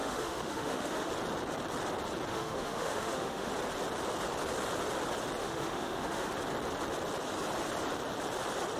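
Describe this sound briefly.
Steady rush of wind and road noise on the microphone of a camera riding along a road at speed, with no distinct engine note.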